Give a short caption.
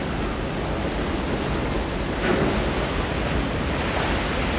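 Steady wind buffeting the microphone on the open deck of a moving cruise ship, over the rushing water of the ship's wake and a low rumble.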